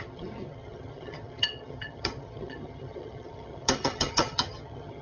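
Wooden spatula clacking against a metal cooking pot while stirring sautéed cabbage: a few scattered taps, then a quick run of about six clacks about four seconds in, and one more near the end.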